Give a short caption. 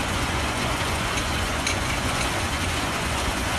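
A steady hiss with a low rumble.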